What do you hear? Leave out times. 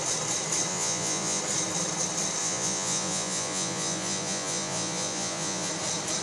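Fracino Roastilino hot-air coffee roaster running steadily, its blower hissing while the coffee beans tumble and rattle in the glass roasting chamber.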